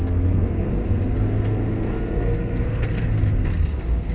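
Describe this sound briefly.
Car's engine and road noise heard from inside the cabin while driving: a steady low rumble.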